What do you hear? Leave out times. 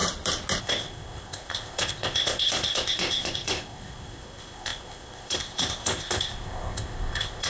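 Metal parts of a motorcycle front fork clicking and clinking as they are worked by hand.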